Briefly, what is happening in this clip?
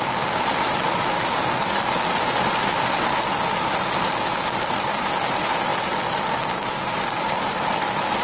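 Rain falling on a car's roof and windows, heard from inside the car: a steady, dense patter of drops.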